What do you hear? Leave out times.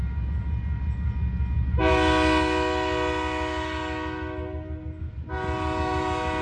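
Diesel locomotive engine running as it pulls a cut of freight cars.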